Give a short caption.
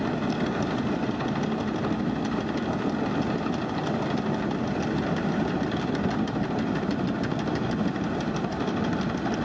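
Amphibious excavator's diesel engine running steadily under working load, with a fast, even clatter.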